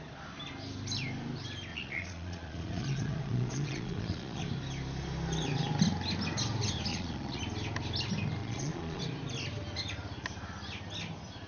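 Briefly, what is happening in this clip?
Small birds chirping repeatedly in quick, short calls.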